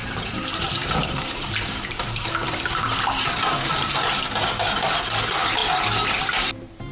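Wire whisk beating an oil, mustard, honey and water dressing in a stainless steel bowl to emulsify it: a fast, steady rattle of the wires against the metal bowl that stops near the end.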